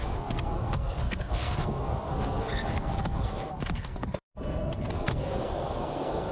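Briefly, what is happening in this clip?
Skateboard wheels rolling over rough concrete: a steady rumble with scattered small clicks.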